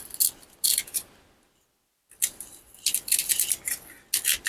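Heavy-duty hook-and-loop (industrial Velcro) strips making short scratchy, crackling bursts as they are handled and pressed into place, with a busier run of quick scratches in the second half.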